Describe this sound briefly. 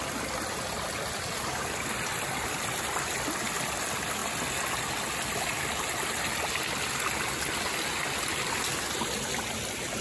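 Stream water flowing and trickling over rocks, a steady rushing noise.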